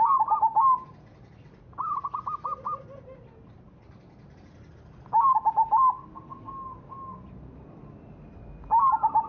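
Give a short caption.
Crossbred zebra dove (perkutut) cooing.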